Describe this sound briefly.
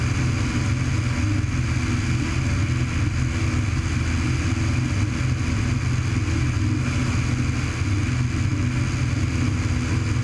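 Single-engine high-wing training aircraft's piston engine and propeller running steadily at climb power just after takeoff, with air rushing past the wing-mounted microphone.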